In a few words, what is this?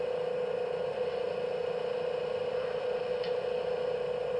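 steady tone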